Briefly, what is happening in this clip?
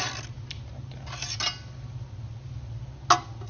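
Steady low hum, with short scraping or rubbing noises now and then and a few sharp clicks.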